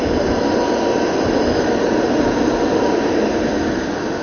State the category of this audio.
Soundscapes > Urban